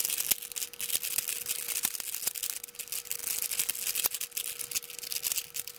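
Plastic pieces of a 3x3x2 domino barrel puzzle clicking and clacking rapidly as its layers are twisted by hand, the clicks thinning out and getting quieter near the end.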